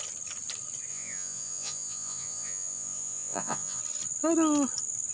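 Steady high-pitched insect chorus shrilling without a break, with a short voiced exclamation about four and a half seconds in.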